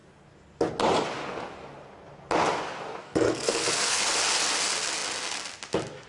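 Standard Fireworks 117-shot single-ignition multi-effect firework cake firing: a sharp bang with a crackling tail about half a second in and another a couple of seconds later. Then comes a steady hiss of a spray of sparks for about two and a half seconds, ending in another sharp bang near the end.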